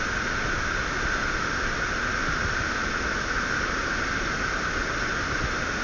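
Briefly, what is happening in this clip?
Steady rushing of river water pouring over a small falls, an even hiss.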